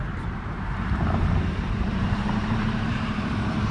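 A motor vehicle's engine running nearby: a low rumble that grows louder about a second in and settles into a steady low hum.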